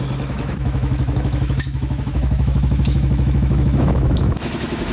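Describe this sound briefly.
Royal Enfield Bullet's single-cylinder engine running with a steady, even thump.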